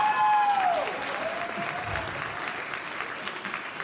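Audience applauding, with a loud whoop near the start that drops in pitch as it ends and a shorter, fainter call about two seconds in.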